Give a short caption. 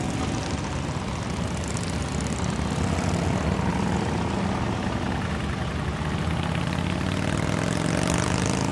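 A long column of motorcycles, many of them Harley-Davidson cruisers and touring bikes, riding past one after another at low speed with a steady engine rumble.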